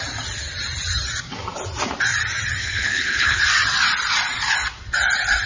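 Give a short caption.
Aerosol can of Repel Sportsmen insect repellent spraying in hissing bursts.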